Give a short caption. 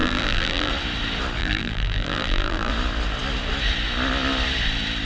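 KTM motocross bike engine being ridden hard, revving up and dropping back again and again as the rider accelerates, shifts and backs off, with a steady low rumble underneath.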